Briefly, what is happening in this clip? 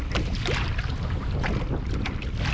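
Wind buffeting the microphone in a steady low rumble, with water splashing and slapping against a kayak hull in choppy open-ocean swell.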